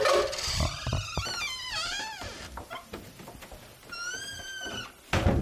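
An interior door being opened. A sharp click from the knob and latch is followed by a long, wavering creak from the hinges that slides down in pitch, then a shorter, higher squeak. A dull knock comes near the end.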